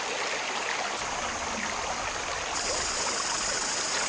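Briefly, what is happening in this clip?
Stream water running steadily.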